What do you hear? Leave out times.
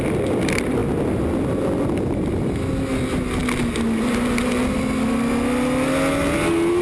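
600cc racing motorcycle at speed, heard from an onboard camera: the engine pitch sweeps down and back up through the corners over heavy wind rush.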